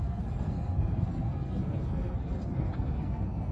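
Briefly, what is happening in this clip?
Road traffic rumbling steadily, with a steady engine drone and wind on the microphone.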